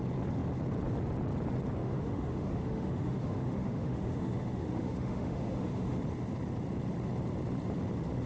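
Radio-controlled Super Hauler airplane's engine and propeller running at a steady pitch, heard from a camera mounted on the plane, over a steady rushing noise.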